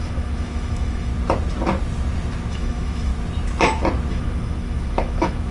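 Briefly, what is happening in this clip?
Small kitchen knife cutting a grape on a plastic cutting board: a few scattered light clicks and taps of the blade on the board.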